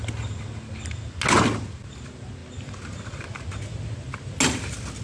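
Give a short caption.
A large knife chopping through palm-leaf stalks.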